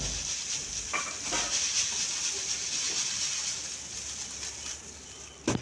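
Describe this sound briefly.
Wheat grain pouring from a shaken winnowing tray onto a cloth, a hissing, rattling rush that comes and goes as the grain is cleaned by winnowing.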